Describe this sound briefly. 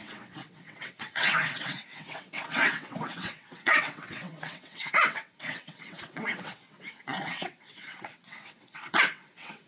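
A French bulldog and a griffon play-fighting.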